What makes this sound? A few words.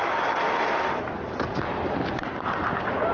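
cricket crowd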